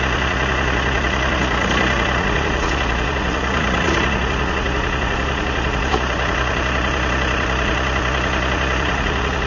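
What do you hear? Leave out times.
John Deere compact tractor's engine running steadily while it powers a 47 backhoe digging earth. Its note shifts several times as the backhoe moves.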